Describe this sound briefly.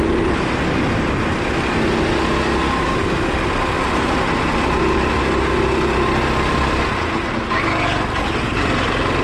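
Go-kart engine running continuously through a lap, heard from on board the kart, its note swelling and easing as it goes through the corners.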